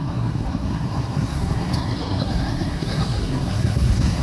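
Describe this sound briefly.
Steady low rumble of street traffic.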